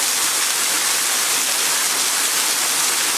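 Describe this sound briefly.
Waterfall pouring down a rock face: a loud, steady rush of falling water and spray.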